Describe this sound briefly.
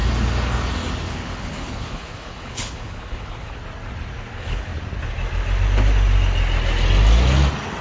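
Heavy diesel engine of a construction vehicle working steadily under load.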